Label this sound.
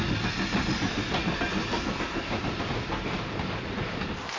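train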